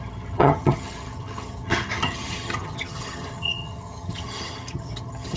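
Wooden spatula stirring in a stainless steel pot of broth and rice, knocking against the pot: one sharp knock near the start, then a few lighter taps and scrapes.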